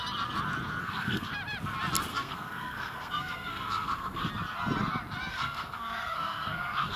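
A large flock of waterbirds calling all at once: a dense, steady chorus of many overlapping calls.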